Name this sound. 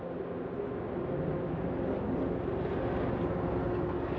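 race car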